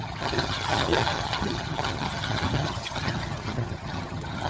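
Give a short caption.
Wind buffeting the microphone over sea water sloshing and splashing around a boat's hull, in uneven gusts.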